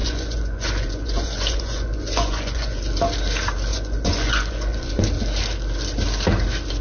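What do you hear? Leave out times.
Gloved hands mixing raw chicken wings with seasoning in a stainless steel bowl.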